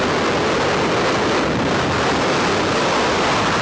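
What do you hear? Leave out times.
Freefall wind rushing over a skydiver's camera microphone: loud, steady wind noise with no breaks.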